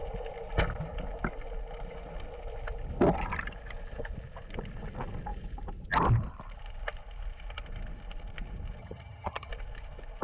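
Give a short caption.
Underwater sound picked up by a submerged camera: a steady multi-tone hum over a low rumble of moving water, broken by scattered sharp clicks and knocks.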